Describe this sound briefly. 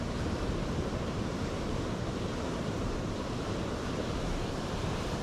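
Steady rushing noise of sea surf, with wind on the microphone.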